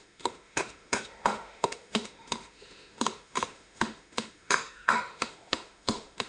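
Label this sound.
ladle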